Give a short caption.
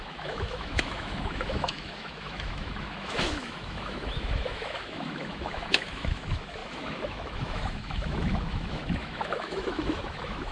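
Lake water lapping and sloshing at the shallow edge, with wind rumbling on the microphone and a few sharp clicks.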